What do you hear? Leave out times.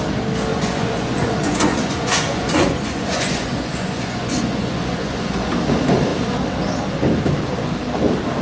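Bowling alley.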